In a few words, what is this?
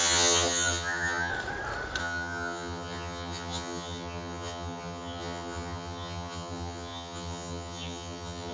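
rustling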